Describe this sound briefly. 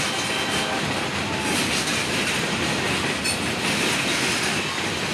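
Freight train of covered hopper cars rolling past.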